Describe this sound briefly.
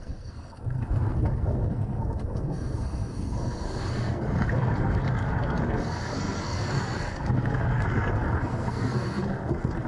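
Scuba regulator breathing underwater.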